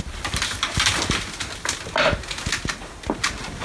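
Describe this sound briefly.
Handling noise.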